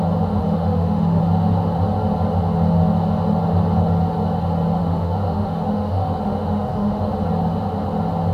Biliakiemis, Lithuania, dam drone
a pair contact mics and geophone on the massive metallic tap of the dam